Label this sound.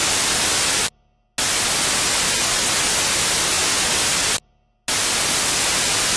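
static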